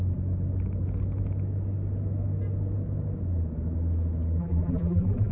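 Car engine and road noise heard from inside the cabin while driving, a steady low drone. Its pitch drops slightly about halfway through and rises again near the end.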